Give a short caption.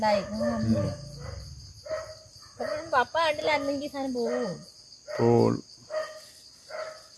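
People talking in short, broken phrases over a steady high chirring of insects.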